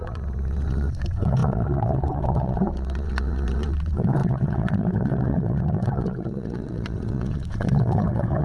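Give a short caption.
Muffled underwater water noise picked up by a camera held beneath a boat hull.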